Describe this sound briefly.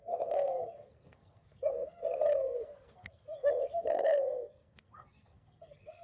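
Spotted dove (tekukur) cooing over and over in quick runs of short, low coos.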